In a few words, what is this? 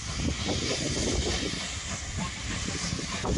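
steam locomotive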